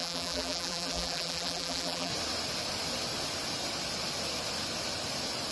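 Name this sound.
lock gate water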